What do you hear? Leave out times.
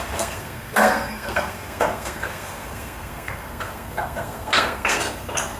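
Irregular small metallic clicks, taps and light scrapes of brass clock parts being handled and worked loose during disassembly of a skeleton clock's movement.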